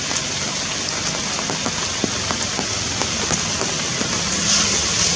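Rain falling on forest foliage: a steady patter, with many separate drops ticking at irregular moments.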